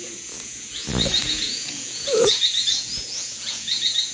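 A small dog crying: two short falling whines, the louder about halfway through. Behind them, high chirps come in quick runs of three or four notes.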